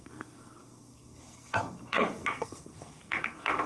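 Pool cue tip striking the cue ball sharply about two seconds in, followed by a string of sharp ball-on-ball clicks and knocks as the two ball is banked into the nine.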